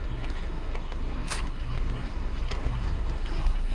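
Steady low rumble of a car's engine and tyres, heard from inside the cabin while driving slowly, with a few light clicks and one sharp click about one and a half seconds in.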